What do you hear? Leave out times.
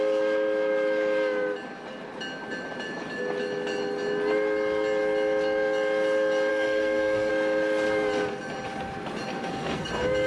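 A Kiski Junction Railroad diesel switcher's air horn sounds a three-note chord in the grade-crossing pattern: two long blasts, a short one.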